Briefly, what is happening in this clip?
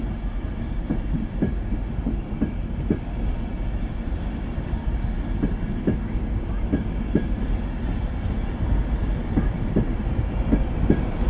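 East Coast InterCity 225 train of Mark 4 coaches running past, wheels clicking rhythmically over rail joints.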